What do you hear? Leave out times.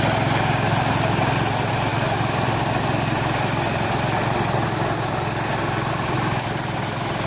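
Small crawler combine harvester running steadily under load while cutting and threshing wheat: its 15 hp diesel engine together with the mechanical noise of the cutter and threshing drum.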